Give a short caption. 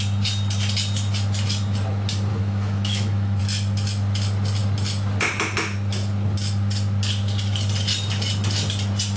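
Metal kitchen utensils scraping and clicking against a frying pan as vegetables are stirred, many quick irregular clicks over a steady low hum.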